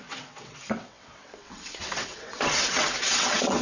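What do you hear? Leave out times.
Hands rummaging in a cardboard box of packing peanuts and handling small cardboard packets: a couple of light clicks and taps.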